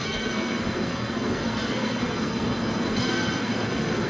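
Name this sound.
locomotive bell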